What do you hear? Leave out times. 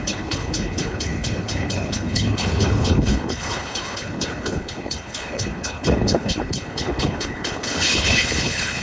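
Container well cars of an intermodal freight train rolling past close by: a steady rumble of steel wheels on the rails with rattling.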